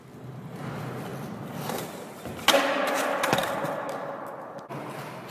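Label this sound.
skateboard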